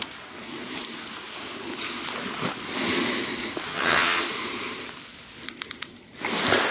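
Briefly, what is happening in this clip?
Crunching and rustling of footsteps through dry marsh grass, swelling and fading.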